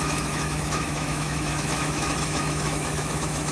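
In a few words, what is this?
combine harvester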